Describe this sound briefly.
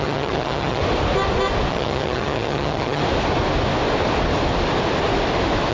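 Steady wash of ocean surf.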